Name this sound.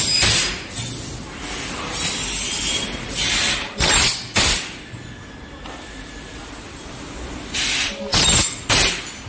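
metal parts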